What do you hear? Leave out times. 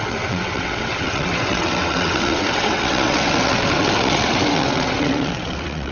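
MTZ-80 tractor's four-cylinder diesel engine running as the tractor drives up close.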